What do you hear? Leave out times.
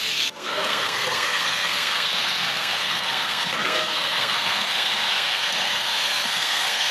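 Potatoes, cauliflower and tomato sizzling steadily as they fry in oil in an iron kadai, stirred now and then with a metal spatula.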